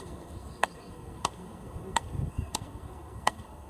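Frescobol paddles striking the ball in a fast rally: a series of sharp, short hits about two-thirds of a second apart.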